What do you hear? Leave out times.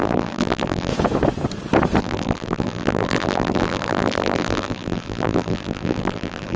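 Dog sled running over a packed snow trail: a continuous scraping hiss of the runners on snow, broken by many irregular knocks and jolts, with wind buffeting the microphone.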